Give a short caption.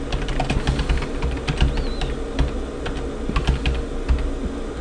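Typing on a computer keyboard: a run of short, irregular key clicks, over a steady low hum.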